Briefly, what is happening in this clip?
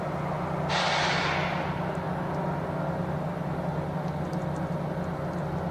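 Diesel locomotive idling with a steady low drone.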